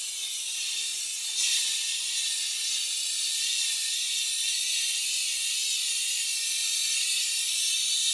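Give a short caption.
Paint spray gun hissing steadily as it sprays a fine mist of paint onto bare metal toy parts.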